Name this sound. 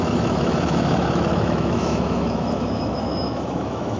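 bus engine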